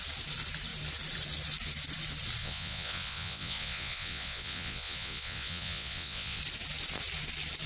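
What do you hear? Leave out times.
Chicken seekh kebabs sizzling in shallow hot oil in a frying pan as more are laid in, a steady high sizzle with scattered small pops that grows slightly louder.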